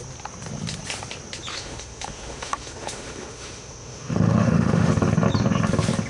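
Asian elephant tusker giving a deep rumbling growl that fades out just after the start and comes back about four and a half seconds in for nearly two seconds, with scattered crackles of brush between.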